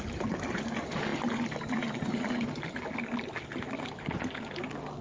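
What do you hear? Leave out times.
Water trickling and pouring into a fish pond from an inlet pipe, steady throughout.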